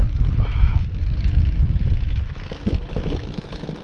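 Wind on the microphone and the rumble of a Nanrobot Lightning electric scooter riding over rough grass, heavy for about three seconds and then easing, followed by a run of sharp rattling clicks from the scooter, which the rider puts down to a loosened headlight rim.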